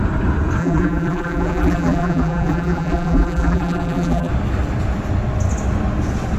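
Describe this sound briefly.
MTR M-train electric multiple unit running at speed, heard from inside the passenger car: a steady loud rumble of wheels and traction equipment with a steady hum and scattered faint high clicks.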